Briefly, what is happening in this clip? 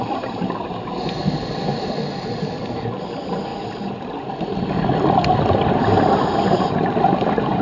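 Scuba diver's breathing heard underwater through a sealed GoPro dive housing.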